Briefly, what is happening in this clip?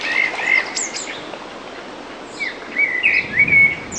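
Mallard ducklings peeping in repeated bursts of short, high chirps, mixed with quick trills of small songbirds higher in pitch.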